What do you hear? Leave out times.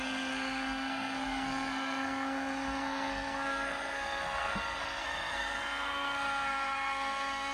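Radio-controlled Robbe Ecureuil model helicopter in flight, its small glow engine and rotors giving a steady high-pitched buzz whose pitch shifts slightly a couple of times.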